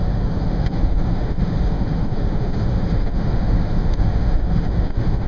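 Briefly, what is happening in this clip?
Steady low rumble of a car driving slowly downhill, road and wind noise heard from inside the cabin.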